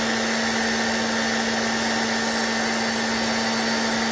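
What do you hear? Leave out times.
Hand-held hair dryer running on its cool setting.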